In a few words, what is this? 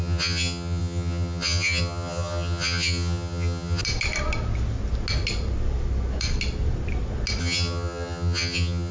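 spoon and bowl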